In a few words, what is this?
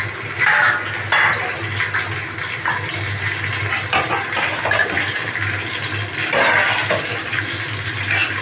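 frying onions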